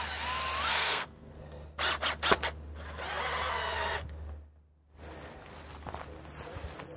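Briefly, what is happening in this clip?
Makita cordless drill run in about eight short bursts against a wooden post.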